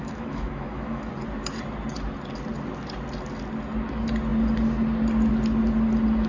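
Metal chopsticks picking apart grilled flatfish on a plate: soft squishy flaking of the flesh with a few faint clicks of the chopsticks. A steady low hum runs underneath and grows louder about four seconds in.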